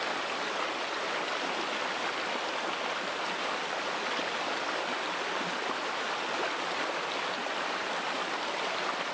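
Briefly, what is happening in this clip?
Rocky forest stream running, a steady even rush of water.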